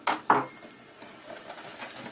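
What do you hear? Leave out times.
Cardboard and plastic packaging of a processor retail box being handled: a knife cutting the box's seal.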